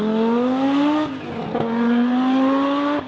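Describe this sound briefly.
Audi Quattro rally cars' turbocharged inline five-cylinder engines at full throttle. The engine note climbs through the revs again and again and drops back at each gear change or lift, with short breaks between the climbs.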